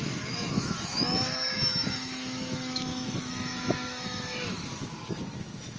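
Radio-controlled Sukhoi aerobatic model plane's motor, heard over a low rumble: its whine rises about half a second in, holds a steady pitch for about three seconds, then drops and fades out.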